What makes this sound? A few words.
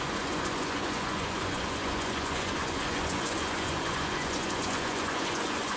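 rain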